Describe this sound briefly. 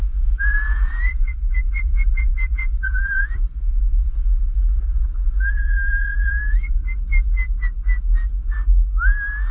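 A person whistling a tune, short held notes stepping up and down with quick trills, over a steady low wind rumble on the microphone from riding along.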